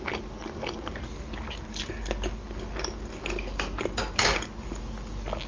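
Close-miked chewing of sushi rolls: soft wet mouth clicks throughout, with two louder clicks about two and four and a half seconds in.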